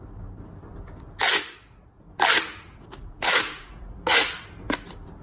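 Ribbed plastic pop tubes, the stretchy limbs of a toy alien figure, popping as they are worked by hand: four loud, short pops about a second apart, then a couple of lighter clicks near the end.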